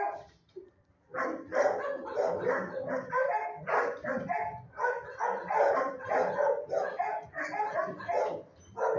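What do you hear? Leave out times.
Several dogs barking in a shelter kennel block, a near-continuous din of overlapping barks that drops away briefly a few times.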